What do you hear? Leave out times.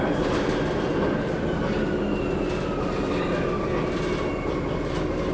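Cabin noise of a 2007 Orion VII diesel-electric hybrid bus under way: the electric drive's whine slowly falling in pitch over a deep rumble, with loose rattles from the body.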